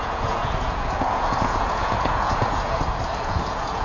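Hoofbeats of a horse cantering on a sand arena, a repeated dull beat that is most distinct from about a second in.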